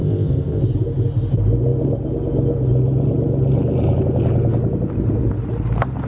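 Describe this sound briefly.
A 2003 Ford Mustang SVT Cobra's supercharged 4.6-litre V8 idling steadily through its SLP Loudmouth catback exhaust, with a deep, even exhaust note.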